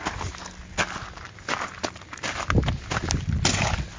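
Footsteps on gravel: a person walking, the stones crunching underfoot in irregular steps.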